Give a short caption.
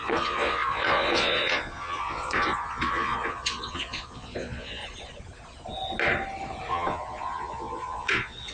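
Close-up eating sounds as rice and mutton curry are mixed by hand on a plate and eaten.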